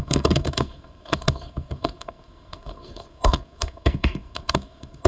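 Typing on a computer keyboard: a quick run of key clicks in the first second, then scattered single keystrokes, a few of them louder.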